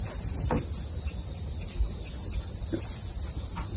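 Steady, high-pitched insect chorus, with a few faint knocks about a second apart.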